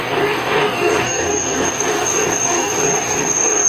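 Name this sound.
metal lathe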